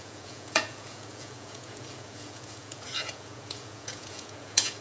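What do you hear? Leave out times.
Fried spine gourd pieces being stirred with a spatula in a nonstick frying pan, with scattered clicks and scrapes of the spatula against the pan.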